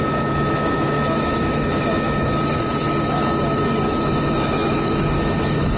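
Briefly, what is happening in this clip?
Cabin noise of a Boeing 737-300's CFM56 jet engines at taxi power, heard from a window seat over the wing: a steady rumble with a high, unchanging whine.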